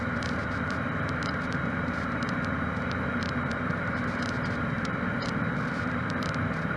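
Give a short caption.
Cessna 152's Lycoming O-235 four-cylinder engine and propeller running steadily in cruise flight, heard inside the cabin.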